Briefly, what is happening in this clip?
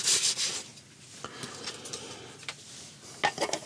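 Rubbing and wiping on the inside of a black plastic camera cover, in several spells of quick, scratchy strokes with quieter handling between them.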